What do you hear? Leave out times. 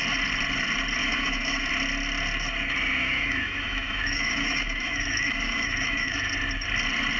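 KTM 990 Adventure R motorcycle being ridden, its V-twin engine and drivetrain running steadily, with mechanical noise throughout.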